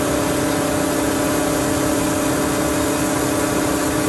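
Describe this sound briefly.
Gravel pouring off a loading conveyor onto a heaped barge load: a steady hiss of falling stones over a steady machine hum.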